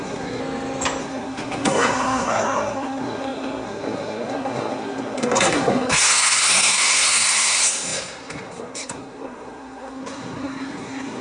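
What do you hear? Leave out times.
1983 Matsuura MC-760-V2 CNC vertical machining center running under power: a steady machine hum with scattered clicks.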